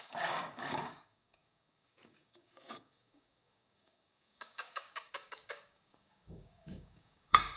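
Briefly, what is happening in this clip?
A china plate handled and set down on a wooden floor.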